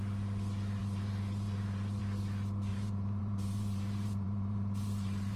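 Paint spray gun hissing steadily over the continuous hum of an air compressor, the hiss cutting out twice for about half a second a little past halfway as the trigger is let off between passes.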